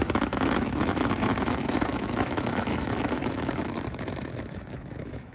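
A barrage of aerial fireworks: rapid crackling over a low rumble of bursts, dying away near the end.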